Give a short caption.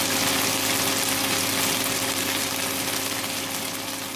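Yogurt-marinated boneless chicken pieces sizzling steadily as they are lightly fried in oil in a nonstick pan, with a faint steady hum underneath.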